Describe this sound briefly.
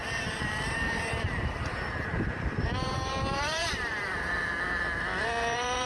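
Traxxas TRX 3.3 two-stroke nitro engine in a Slayer Pro 4x4 RC truck, revving up again and again in short throttle bursts.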